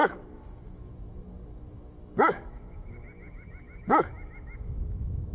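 A dog barking three times, single loud barks spaced about two seconds apart.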